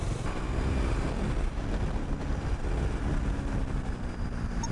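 Bajaj Dominar 400's single-cylinder engine running steadily at road speed, with wind rushing over the on-bike microphone.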